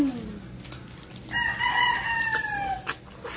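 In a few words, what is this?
rooster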